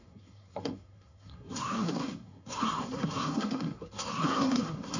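A 51-year-old sewing machine stitching a torn dress, run in three short bursts. Its whine rises and falls in pitch within each burst.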